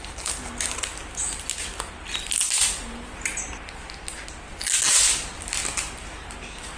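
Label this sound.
plastic wrap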